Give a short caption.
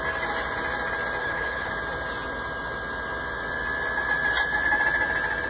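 AG Optical Systems DD150 direct-drive German equatorial mount slewing at high speed.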